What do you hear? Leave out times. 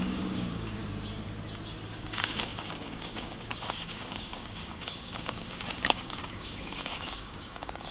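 A vehicle passes on the road.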